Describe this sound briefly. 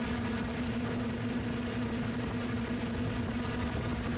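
Hexacopter's electric motors and propellers humming, heard from the onboard camera, over a rushing noise.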